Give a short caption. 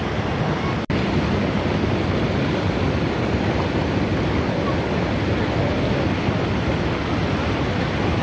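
Waterfall and rushing rocky stream.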